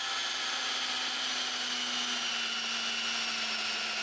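Electric drill running steadily at high speed, boring a deep pilot hole for a butt-plate screw into a wooden rifle stock. Its whine sags slightly in pitch near the end.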